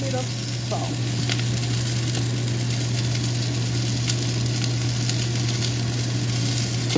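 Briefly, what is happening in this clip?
Broccoli frying in hot oil in a pan.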